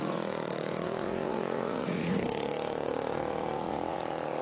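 Open-class racing lawn mower engines at full throttle, loud, as two mowers launch off the start line and race away. The engine pitch dips briefly about one and a half seconds in, then climbs steadily again.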